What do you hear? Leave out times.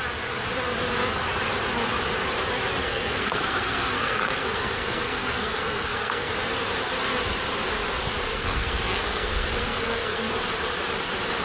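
Honeybees buzzing at a hive entrance: a steady hum from many bees flying in and landing, with a few brief sharp ticks scattered through it.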